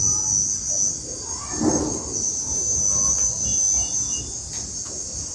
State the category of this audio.
Soundscapes > Nature